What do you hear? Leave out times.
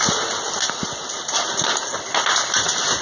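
Footsteps and scrambling over loose lava rock: irregular crunches and sharp clicks over a rustling haze.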